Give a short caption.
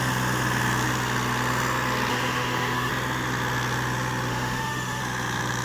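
New Holland 3630 tractor's diesel engine working under load, pulling a trailer heaped with sugarcane.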